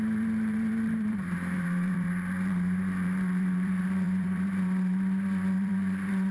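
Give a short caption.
Austin Seven single-seater racing car's four-cylinder engine running hard under load, heard from onboard the car.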